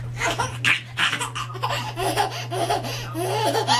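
Baby laughing, a quick run of laughs and giggly squeals that stops about three and a half seconds in.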